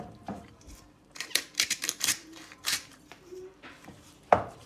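Salt shaker shaken over raw fish in a few quick rattling bursts, followed by a single sharp knock near the end.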